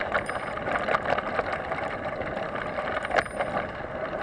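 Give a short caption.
Mountain bike ridden fast along a dirt forest trail: a continuous rush of tyre and wind noise with frequent small clicks and rattles from the bike.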